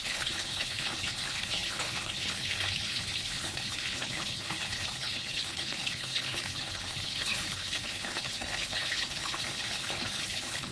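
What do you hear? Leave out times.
Small whole fish (ikan cue) frying in hot oil in a wok: a steady sizzle with constant fine crackling.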